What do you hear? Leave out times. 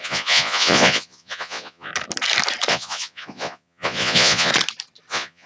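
Wrapping and plastic crinkling and tearing in irregular bursts as football trading card packs are opened and the cards handled.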